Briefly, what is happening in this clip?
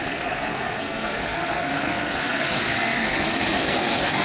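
Model turbine jet engine running: a steady rushing hiss with a thin high whine.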